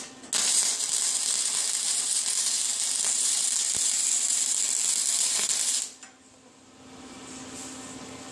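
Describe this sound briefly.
Stick welder tack-welding a steel hub and washers onto a pulley.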